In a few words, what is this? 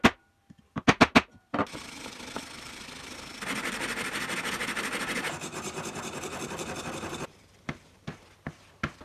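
chisel sharpening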